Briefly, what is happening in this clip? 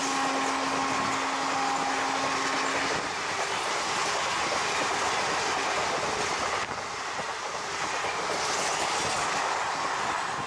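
Electric multiple unit train's horn sounds a series of warning blasts to clear workers off the track.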